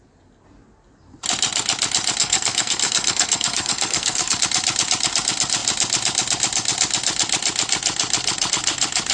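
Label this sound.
Stirling engine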